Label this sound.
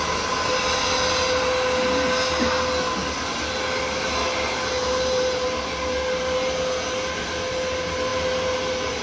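hair dryer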